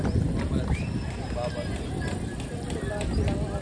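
Indistinct voices of people talking in the background, over a rough, irregular low rumble.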